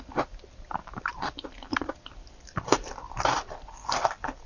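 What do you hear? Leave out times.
Close-miked biting and chewing of a Milka milk chocolate bar: crisp snaps and crunches of the chocolate, many small sharp clicks in quick succession.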